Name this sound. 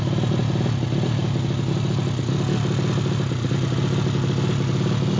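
motorcycle engine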